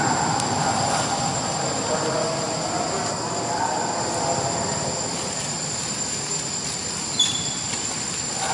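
Insects droning steadily at a high pitch, with one short click near the end.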